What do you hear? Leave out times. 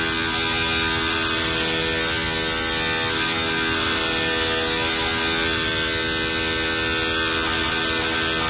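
Electric toothbrush motor buzzing steadily as it shakes a stretched elastic cord, a constant hum with many overtones that does not change.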